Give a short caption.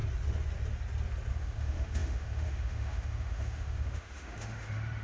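1951 Dodge B3B pickup's freshly rebuilt flathead straight-six idling steadily. It is heard first from inside the cab.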